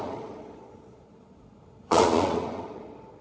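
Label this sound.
gunshot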